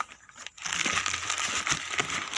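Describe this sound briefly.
Plastic bags and cardboard crinkling and rustling as a hand digs through a box of packaged motorcycle spare parts. The rustling is steady and dense.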